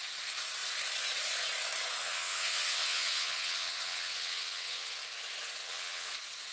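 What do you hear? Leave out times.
Hornby Blue Rapier (class 395 Javelin) model train running at speed on its track.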